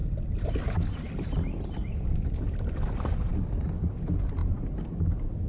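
A hooked bass splashing and thrashing at the surface beside a kayak, mostly from about a half to three and a half seconds in, with two sharp knocks. Steady wind rumble on the microphone runs underneath.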